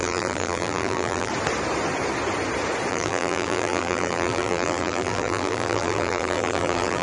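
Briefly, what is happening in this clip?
Steady rushing of fast-flowing muddy floodwater, an even watery noise with no breaks.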